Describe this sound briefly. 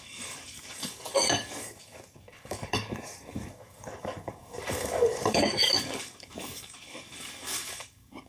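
Crunching and chewing of Cheerios cereal in milk, with a metal spoon clinking against a glass bowl.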